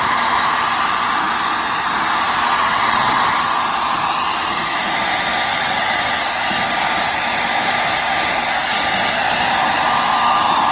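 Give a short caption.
Handheld heat gun running on high: a steady rush of blown air over a motor hum, swelling and easing a little as the nozzle is moved along the plastic trim.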